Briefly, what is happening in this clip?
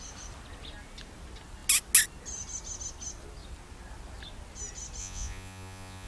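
Birdsong.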